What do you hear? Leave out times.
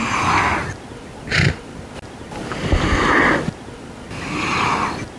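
Giraffe breathing and snorting.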